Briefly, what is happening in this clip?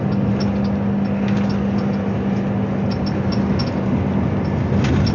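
Articulated lorry's engine and road noise heard from inside the cab while driving.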